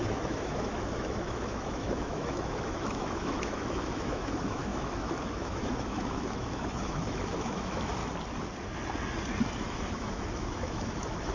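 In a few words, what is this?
stream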